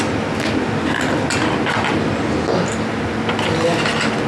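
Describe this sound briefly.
Irregular clinks, taps and rattles of metal bike parts and tools being handled.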